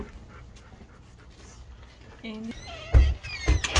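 A dog whining. There is a short flat whine about two and a half seconds in, then several high whimpers that fall in pitch near the end. Two dull low thumps, the loudest sounds, come among the whimpers.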